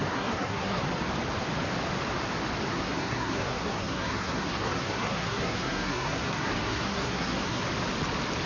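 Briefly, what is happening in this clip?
Steady rushing of a large mountain stream, an even water noise with no breaks.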